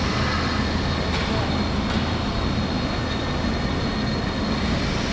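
Steady low mechanical rumble and hum of a heavy-industry workshop as an overhead crane lifts and turns a large rolled steel shell section, with a faint steady high whine and a couple of faint ticks.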